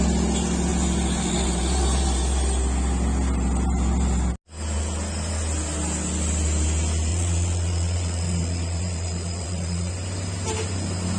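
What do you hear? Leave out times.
Heavy diesel trucks running at low speed under load as they crawl around a steep hairpin bend: a deep, steady engine drone over a steady high hiss.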